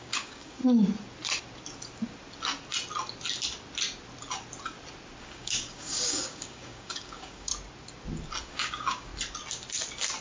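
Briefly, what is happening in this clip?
Close-miked chewing and wet mouth sounds, mixed with the crackle and snap of cooked blue crab shell being picked and pulled apart by hand.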